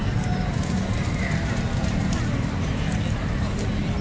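Outdoor ambience: a steady low rumble with faint, indistinct voices of people in the distance and a few light clicks.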